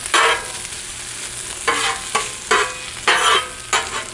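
Leftover chicken heating in olive oil on a Blackstone flat-top griddle, with a faint steady sizzle. A metal spatula scrapes across the steel griddle about six times as the pieces are pushed around.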